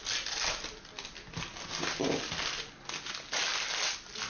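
Foil trading-card pack wrapper crinkling in several bursts as it is handled and opened.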